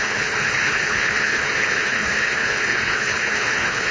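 TIG welding arc hissing steadily on Monel 400 pipe during the root pass, with a faint steady hum under it.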